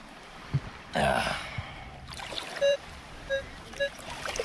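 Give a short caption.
Shallow water sloshing as a sand scoop is worked in the water.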